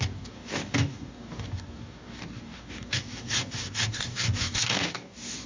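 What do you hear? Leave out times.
Kitchen knife sawing through an apple on a plate: rasping cutting strokes, broken by many sharp clicks and knocks.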